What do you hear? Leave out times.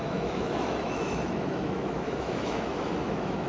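New York City Subway R160 train running into the station past the platform: a loud, steady noise of steel wheels on rail.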